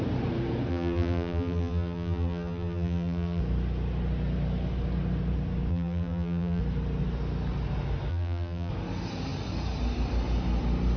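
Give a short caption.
MZ 301 motorcycle's single-cylinder two-stroke engine running at a steady idle.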